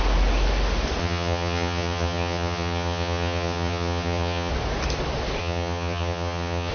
Morasko nature reserve - autumn in the forest ambience
another spot in Morasko Nature reserve. trees and wind make a mesmerizing sound in the forest. stronger gusts bring down leaves and acorns, breaking branches. some traffic from the nearby road (roland r-07 internal mics)
Poznań, Poland, 12 September 2018, 12:39